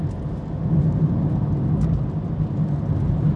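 Aston Martin V12 heard from inside the cabin while cruising: a steady low engine drone with tyre and road noise, no change in revs.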